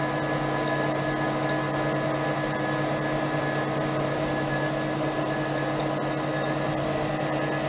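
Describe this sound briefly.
6040 CNC router spindle running a 6 mm two-flute end mill through aluminium plate: a steady machine whine of several tones with the noise of the cut.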